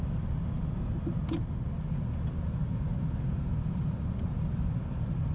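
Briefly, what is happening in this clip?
A steady low mechanical hum of running equipment, with a few small clicks and taps as wiring and meter test leads are handled in the control compartment of a heat pump package unit.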